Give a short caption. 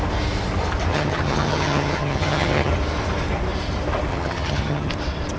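Footfalls and movement noise of a running orienteer, picked up by a head-mounted camera as a continuous rumble with scattered knocks.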